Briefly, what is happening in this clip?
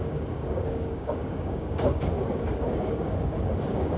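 Hankyu 7300 series electric train with Toyo IGBT VVVF traction equipment running at speed, heard from inside the car: a steady rumble of wheels on rail with scattered joint clicks and a faint steady tone.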